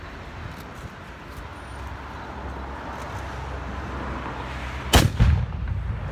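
Small muzzle-loading field cannon fired once as a ceremonial salute: a single loud, sharp bang about five seconds in, followed at once by a second peak and a short rumbling echo that dies away.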